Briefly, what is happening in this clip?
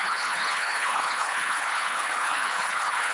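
Steady outdoor background hiss with no clear pitch, with faint bird chirps now and then.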